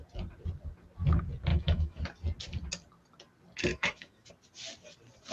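Irregular light taps and clicks of a rubber texture stamp being inked with a small hand roller and of craft tools handled on a tabletop. A louder knock comes about three and a half seconds in, and a few short rubbing swishes follow near the end.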